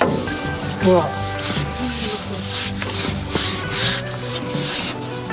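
Stiff-bristled brush scrubbing a wet, freshly sanded steel boat deck, in quick back-and-forth strokes about two or three a second, washing the surface down before rust treatment.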